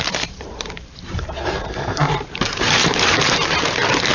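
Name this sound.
cardboard box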